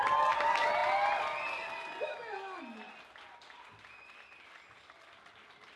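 Audience applauding and cheering with whoops and shouts, loudest at the start and fading away over the last few seconds; one shout falls in pitch about two seconds in.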